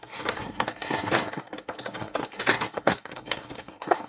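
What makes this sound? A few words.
plastic packaging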